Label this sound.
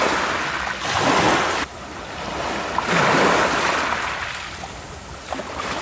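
ocean waves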